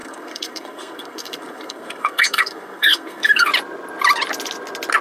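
Instant noodles slurped from a cup: about five short squeaky slurps, each falling in pitch, between about two and five seconds in, against near silence.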